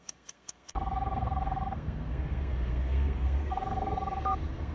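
A clock ticking fast, about five ticks a second, for the first second. Then steady street traffic noise, over which a mobile phone rings twice with a trilling two-tone ring. The second ring is cut short by a brief beep as the call is answered.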